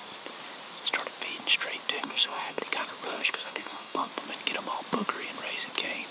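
Steady high-pitched drone of crickets and other insects, with another insect chirping in a regular pulse about four times a second. Soft, irregular ticks and rustles are heard through the middle.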